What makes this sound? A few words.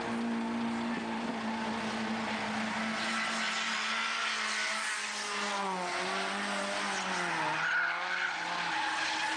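race car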